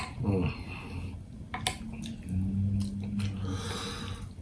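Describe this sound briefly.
Close-miked wet chewing and smacking of creamy shrimp Alfredo pasta.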